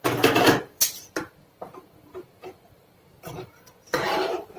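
Fabric being pulled and rustled at a sewing machine in a few short bursts, then large tailor's scissors cutting through the cloth near the end.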